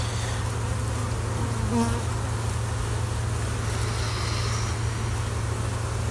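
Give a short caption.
Honeybee colony on an opened hive humming steadily.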